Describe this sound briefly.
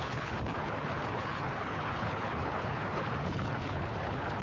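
Loud, steady rush of wind buffeting the microphone on a moving ATV, with the ATV's engine running underneath.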